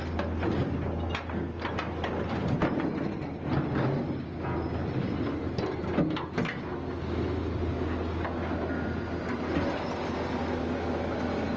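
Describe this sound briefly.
Trawler deck noise while the trawl gear is worked.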